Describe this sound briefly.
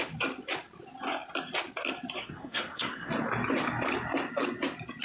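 Close-miked chewing of frog meat.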